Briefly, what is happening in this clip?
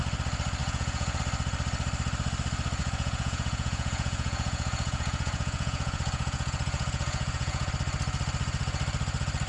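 Hud-Son Oscar 428 sawmill's gasoline engine started cold on choke.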